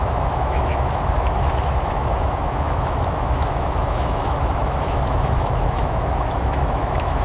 西湖水庫, Lieyu Township - Next to the reservoir
Iron-wood, Next to the reservoir, Wind
Zoom H2n MS +XY